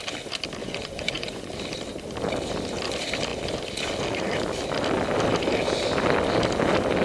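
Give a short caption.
A mountain bike riding down a muddy, leaf-covered woodland trail, heard from a camera on the bike or rider: rushing tyre and wind noise with scattered knocks and rattles over bumps.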